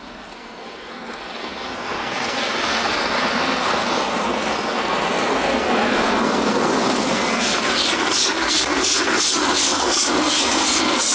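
Steam locomotive hauling a passenger train towards the listener, its sound building from fairly quiet to loud. A rapid, even rhythm of sharp beats comes in about two-thirds of the way through.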